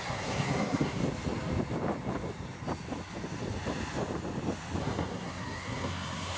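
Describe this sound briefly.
Airbus A380's four jet engines heard from the ground during a flying-display pass.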